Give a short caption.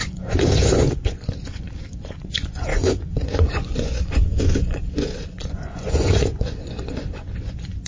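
Close-miked eating of bakso aci in spicy broth: wet chewing and smacking, mixed with a wooden spoon scraping and dipping in a white enamel bowl. The run of small clicks and mouth noises is unbroken, with a few louder moments.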